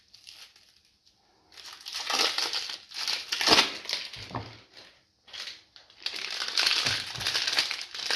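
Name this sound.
plastic wrapping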